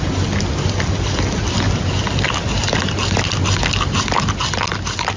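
Shiba Inu chewing and biting at a paper face mask: scattered small crunching clicks over a steady hiss, mostly in the second half.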